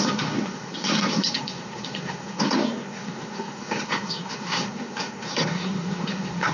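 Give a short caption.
Aluminium scaffold tower frames and rails being handled and fitted together: irregular metal clanks and knocks, some ringing briefly, with a few much louder hits spread through.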